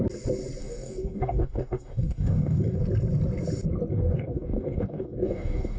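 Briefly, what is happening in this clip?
Scuba diver breathing through a Cressi regulator underwater.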